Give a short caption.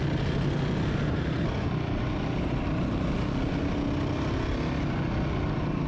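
Dirt bike engine running steadily while riding a sandy trail, heard from on the bike.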